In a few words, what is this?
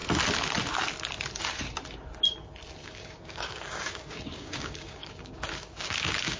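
plastic bag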